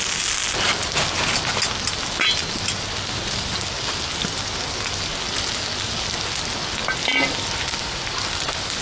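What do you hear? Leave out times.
Goat meat frying in fat on a hot stone.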